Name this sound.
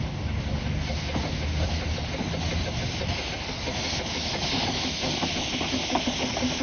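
locomotive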